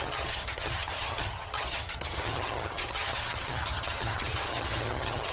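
Heavy gunfire in a firefight: many rifle and automatic-weapon shots in rapid, overlapping succession over a deep rumble.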